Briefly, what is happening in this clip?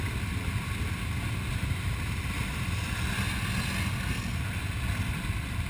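Quad (ATV) engines idling, a steady low rumble.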